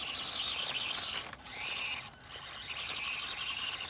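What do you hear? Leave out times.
Electric drive motors and gears of 1/24-scale Axial SCX24 RC crawlers whining as they climb a steep dirt hill. The whine comes and goes with bursts of throttle.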